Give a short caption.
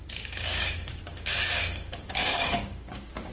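A hand tool, likely a wrench or ratchet, is being worked in repeated strokes on a threaded leveling bolt of the lathe's cast-iron leg.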